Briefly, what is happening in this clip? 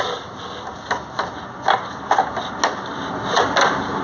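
PVC roller shutter slats clicking and knocking irregularly, about seven sharp clicks, as the broken top slat is pulled sideways out along the shutter.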